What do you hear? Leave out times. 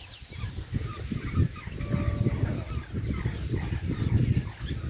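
Chopi blackbirds (pássaro-preto) singing: a rapid string of high, clear whistled notes, many sliding down in pitch, over a low rumble.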